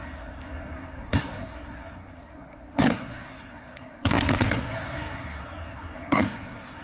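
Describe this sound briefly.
Daytime aerial fireworks shells bursting in loud bangs.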